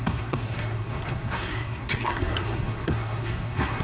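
Several short, sharp taps and knocks from hands handling bedding and a backpack inside a Jeep, over a steady low hum.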